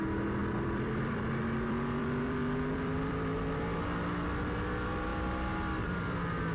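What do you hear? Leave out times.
Tour-type modified race car's V8 engine at racing speed, heard from inside the cockpit.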